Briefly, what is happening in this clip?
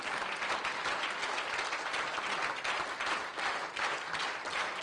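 Audience applauding at length, many hands clapping in a dense, steady patter.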